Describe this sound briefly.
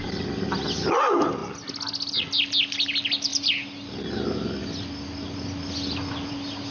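Small songbirds chirping in quick high trills, in two bouts.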